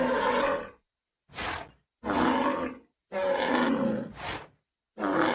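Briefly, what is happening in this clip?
Large bovine (bull, buffalo or bison) giving a rapid series of about sixteen short, deep calls, ending with one longer call.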